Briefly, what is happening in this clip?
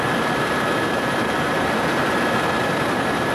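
Tour helicopter in flight, heard from on board: a steady, even drone of engine and rotor noise with a steady high whine above it.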